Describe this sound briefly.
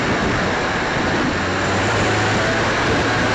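Suzuki Swift race car engine running hard at racing speed, heard from an onboard camera mounted on the car, with heavy wind rush on the microphone.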